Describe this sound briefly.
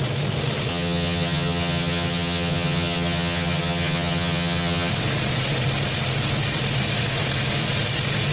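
Floured fish pieces sizzling steadily as they deep-fry in a pan of hot oil, over a steady low hum.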